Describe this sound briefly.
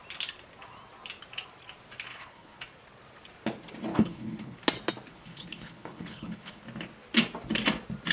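Hands handling copper tubing and metal clamp parts.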